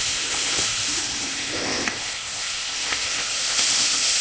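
Onions and diced bacon sizzling steadily in oil in a pot over a wood fire, with a few small scattered pops.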